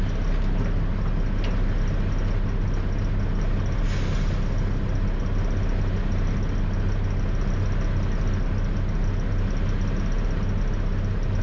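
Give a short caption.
Tri-axle dump truck's diesel engine idling steadily, a low even drone.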